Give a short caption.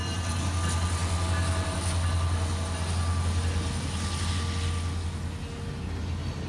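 Norfolk Southern diesel freight train passing.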